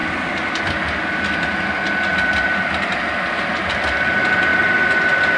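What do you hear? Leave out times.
Model railway train running: a small locomotive motor whining steadily, with the wheels ticking lightly over the track.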